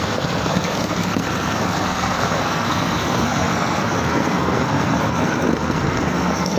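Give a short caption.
KAMAZ tanker truck's diesel engine running steadily as the truck drives slowly over broken river ice and snow.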